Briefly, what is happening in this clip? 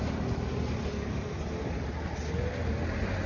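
Steady low outdoor rumble with faint voices now and then.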